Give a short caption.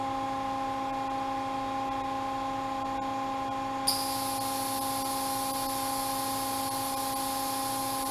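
Clarke & Lewis CL-200 CNC tube bender's hydraulic power unit running, a steady hum with a whine made of several even tones.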